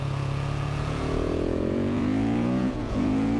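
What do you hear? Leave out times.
KTM 690 SMC R's single-cylinder engine pulling hard through the gears.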